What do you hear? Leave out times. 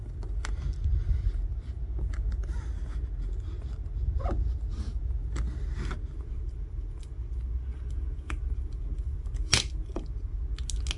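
Adhesive tearing as a Samsung Galaxy S20's battery is pried out with a playing card and its glue residue is peeled off.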